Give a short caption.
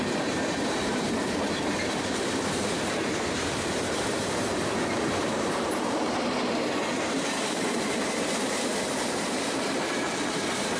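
Freight cars (tank cars, covered hoppers and centerbeam lumber flatcars) rolling past close by at a steady pace: a continuous rumble and clatter of steel wheels on the rails.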